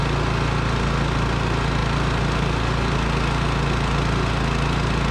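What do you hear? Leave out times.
Troy-Bilt Storm 2600 snowblower's 208cc single-cylinder engine running steadily just after a cold start, with the choke on.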